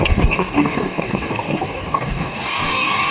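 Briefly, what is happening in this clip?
Scuba diver breathing through a regulator.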